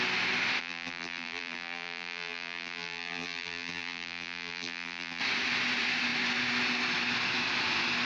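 Steady loud roar of a car's driven tyres spinning on rolling-road dyno rollers, with a steady low hum under it and no change in pitch.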